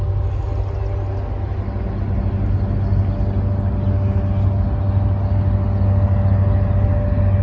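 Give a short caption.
River towboat's diesel engines pushing a tow of loaded coal barges.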